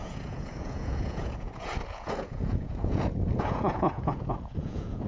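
Wind rumbling on the microphone, with an electric RC truck running over the dirt; about three and a half seconds in, its motor gives a few short rising and falling whines.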